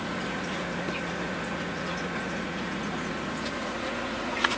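Steady hum and faint bubbling of water from a running pump, with a couple of sharp clicks near the end.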